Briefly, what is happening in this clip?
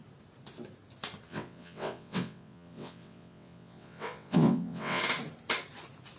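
Tarot cards handled and dealt onto a wooden table: a scatter of light taps and clicks as cards and the deck are set down.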